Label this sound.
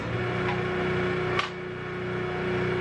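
jointer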